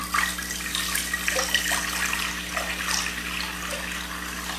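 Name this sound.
pouring water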